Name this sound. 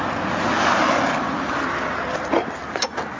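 car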